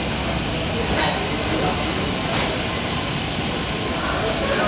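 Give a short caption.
A steady hiss, with scattered light clicks and knocks of hands working a small sampling valve and bottle, and faint voices in the background.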